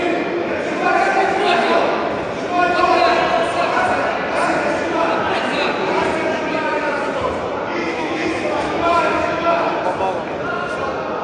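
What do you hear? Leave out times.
Men's voices shouting and talking in an echoing sports hall: coaches calling out instructions to grapplers mid-match, over background chatter.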